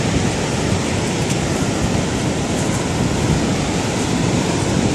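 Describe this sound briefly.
Ocean surf washing steadily onto a sandy beach, with wind buffeting the microphone in low gusts.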